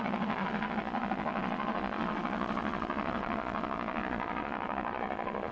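Passing steam-hauled train: coaches rolling along the rails, with the exhaust of the BR Britannia class pacific 70013 working hard up the bank carrying from ahead. The sound is loud and steady, made up of fast, even pulses.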